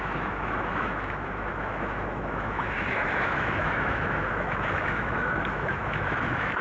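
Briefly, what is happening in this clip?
Wind and choppy sea water around an anchored boat: a steady hiss.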